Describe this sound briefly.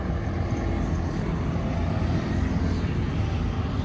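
City street traffic.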